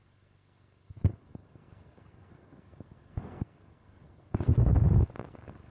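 Optical soundtrack of an old spliced 16mm film print running through a projector's sound head. After a second of silence comes a sharp pop, then scattered ticks and a short burst of noise. Near the end a loud, rough burst lasts under a second, then faint crackle follows: splice bumps and dirt and scratches on the optical track.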